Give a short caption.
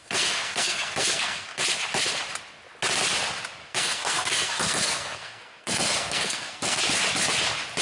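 Bursts of automatic small-arms gunfire: rapid strings of shots separated by short pauses, each burst echoing away.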